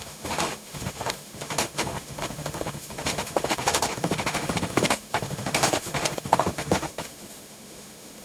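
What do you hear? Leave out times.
Casting sand being packed and tamped by hand into a small wooden mould frame.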